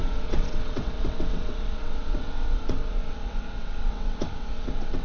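Steady hum and hiss of room and microphone noise, with a scattered handful of faint clicks and knocks.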